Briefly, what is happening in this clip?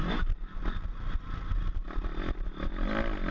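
Motocross bike engine revving up and down over and over as it rides the track, pitch rising and falling with the throttle, along with clattering.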